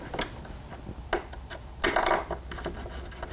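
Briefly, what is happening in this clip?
Irregular small clicks and taps of hard plastic parts and small screws being handled, as point motors are fitted in place.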